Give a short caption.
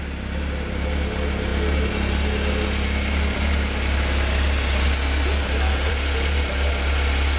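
2005 Kawasaki ZR750's inline-four engine idling steadily.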